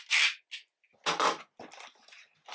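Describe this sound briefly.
Cardboard shipping box being opened by hand: short, irregular scrapes and rustles of packing tape and cardboard.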